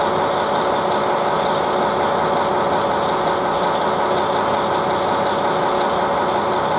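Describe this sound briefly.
KiHa 40 diesel railcar engine idling steadily with a constant hum and whine.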